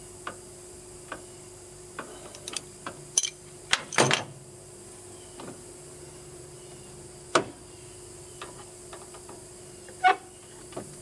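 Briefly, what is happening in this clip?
Hand socket ratchet clicking in quick runs as it tightens the bolt through a riding mower's front steering spindle, with a few separate sharp metal clinks later on.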